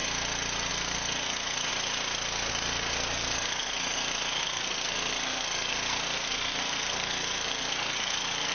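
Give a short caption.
Portable 7,000-watt gasoline generator's engine running steadily on charcoal gas (carbon monoxide) fed from a charcoal gasifier.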